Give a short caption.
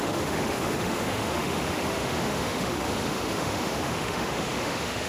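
Ocean surf: a steady rush of waves breaking and washing in, swelling and easing.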